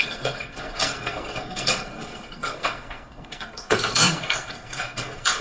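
Irregular metallic clicks and rattles from a crane-hung V8 engine and gearbox as they are tilted and shifted on the crane chain, with one louder clank about four seconds in.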